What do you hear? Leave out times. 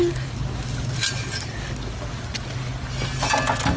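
A steel spade scraping and digging into a heap of dry manure and tipping it into a metal wheelbarrow.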